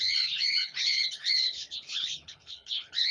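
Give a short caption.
Dense, unbroken high-pitched chirping and squawking of many small caged birds calling at once, over a faint steady low hum.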